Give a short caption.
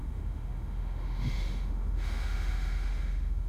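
Steady low rumble of a running car heard from inside the cabin.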